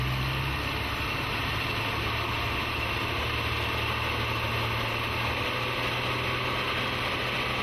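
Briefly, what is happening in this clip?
Diesel railcar of the AN-8800 series running past slowly, its engine humming with wheel and rail noise. It grows louder as the car draws level and fades gradually as it moves away.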